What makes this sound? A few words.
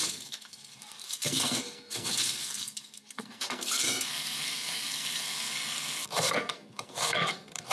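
vacuum cleaner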